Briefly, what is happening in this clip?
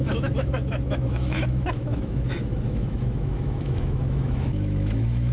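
Toyota Corolla TE72 wagon's engine heard from inside the cabin while driving, revving up through the gears: its pitch climbs under acceleration and falls back at each gear change, several times over.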